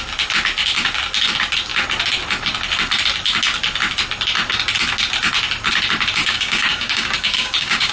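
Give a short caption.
Continuous typing on an LZ XE mechanical keyboard with lubed Cherry MX Red linear switches in a stainless steel plate.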